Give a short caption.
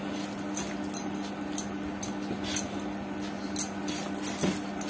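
Close-up eating sounds: many small wet chewing and lip-smacking clicks as khichdi is eaten by hand from a steel plate.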